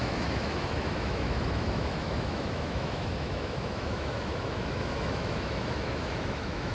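Ocean surf washing and breaking over sandstone rock ledges in a steady, even wash, with wind rumbling on the phone's microphone.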